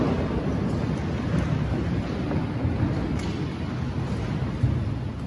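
Low rumbling room noise in a large reverberant church, with soft shuffling of people moving about and a brief knock near the start and again about four and a half seconds in.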